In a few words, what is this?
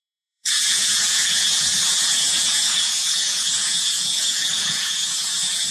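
insects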